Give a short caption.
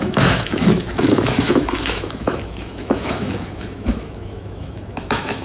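Snap-off utility knife slicing through packing tape and cardboard on a parcel, with tape tearing and crinkling in irregular scrapes and snaps.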